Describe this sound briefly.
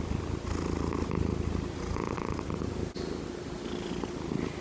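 Domestic cat purring softly.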